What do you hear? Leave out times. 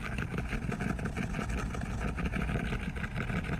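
A steady mechanical hum, engine-like, with a few held tones and a continuous light crackle over it.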